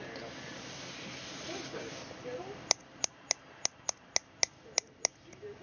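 A finger tapping a small plastic spider-shipping vial, about four sharp clicks a second for a couple of seconds, to coax a stubborn tarantula sling out of it. The tapping is preceded by faint handling rustle.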